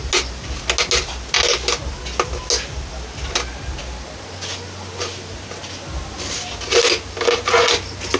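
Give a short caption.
Scissors snipping through a thin plastic bottle: irregular sharp snips and crackles of the plastic.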